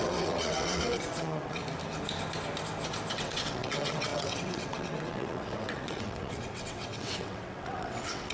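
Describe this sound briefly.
Hand file rasping back and forth on a metal part, a steady run of short repeated strokes.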